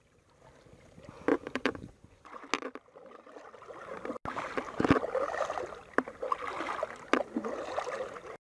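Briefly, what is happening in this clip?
Water lapping and splashing around a kayak, with many small sharp splashes and drips.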